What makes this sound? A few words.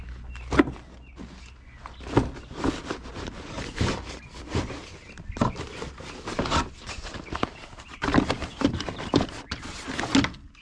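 knocks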